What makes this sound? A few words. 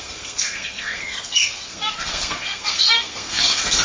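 bathing bird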